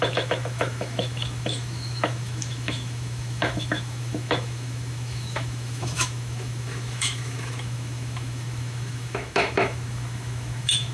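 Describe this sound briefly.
Wood glue bottle squeezed out in beads over a wooden guitar body, giving small scattered clicks and squelches over a steady low hum.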